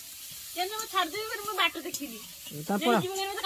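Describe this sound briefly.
Food sizzling as it fries in oil in a wok and is stirred with a long metal ladle, heard as a steady faint hiss under women's voices talking, which are louder.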